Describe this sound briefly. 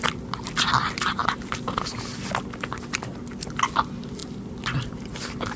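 A pug biting and chewing dry salmon jerky held close to the microphone.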